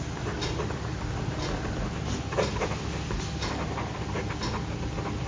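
A pen writing on notebook paper: faint scratching with a few soft ticks as the pen moves across the page.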